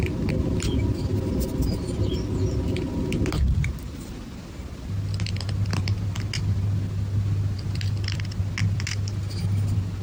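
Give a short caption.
Carving blade cutting and scraping an avocado seed.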